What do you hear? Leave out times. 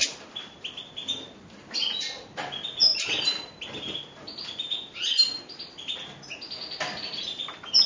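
European goldfinch singing in a cage: a continuous stream of quick, bright twittering chirps and trills.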